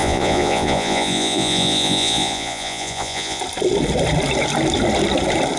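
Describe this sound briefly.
Scuba diver breathing through a regulator underwater: a short hiss on each inhale.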